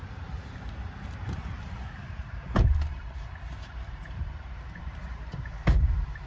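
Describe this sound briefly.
Two car doors of a 2018 Kia Sorento shutting with loud thumps.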